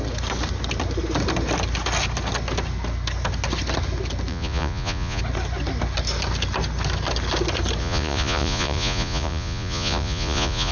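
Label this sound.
pigeon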